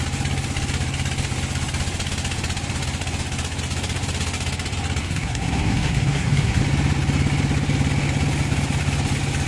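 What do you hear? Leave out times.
Large vertical band sawmill running and cutting lengthwise through a big log: a steady machine drone under a broad sawing hiss.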